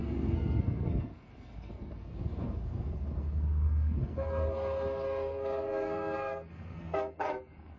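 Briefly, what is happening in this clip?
Train horns fitted to semi-trucks, sounding chords as the trucks pass.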